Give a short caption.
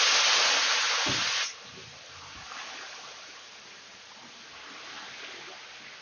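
Food sizzling in hot oil.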